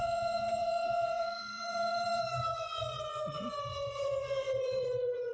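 Air raid siren sound file played as the Raspberry Pi motion alarm's alert, signalling a detected intruder. It is a loud, steady wail that begins falling in pitch about two and a half seconds in and winds down.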